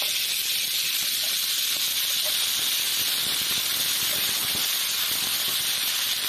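Wet chopped vegetables, just lifted from their soaking water, going into hot oil in a metal kadai: a loud, steady sizzle that starts suddenly, with small crackles and spits all through. The water clinging to the vegetables is what makes the oil hiss so hard.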